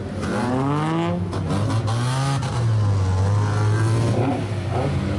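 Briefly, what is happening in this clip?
Old Japanese cars with straight-piped exhausts revving hard as they pull away, the engine note rising and falling again and again.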